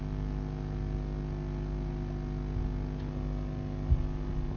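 Steady electrical mains hum with faint hiss from the recording chain, with a single sharp click just before the end.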